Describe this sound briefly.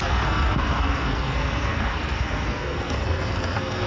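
Steady rumble of wind buffeting the microphone, mixed with road traffic noise from the highway below, while riding across an overpass.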